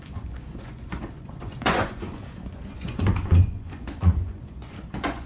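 Scattered knocks, thuds and rustles of bags and objects being handled as people move about a small room. The loudest knock comes about one and a half seconds in, with a cluster of dull thuds around four seconds.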